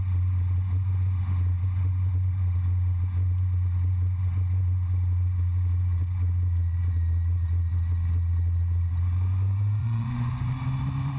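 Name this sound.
motorcycle engine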